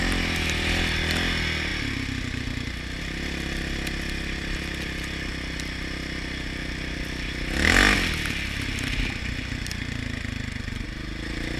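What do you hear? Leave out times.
Yamaha Raptor 700R quad's single-cylinder four-stroke engine running as the quad rides along, its pitch rising and falling with the throttle several times.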